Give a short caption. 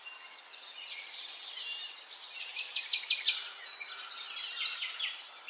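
Birds chirping and trilling over and over in high, quick runs of notes, over a faint steady hiss.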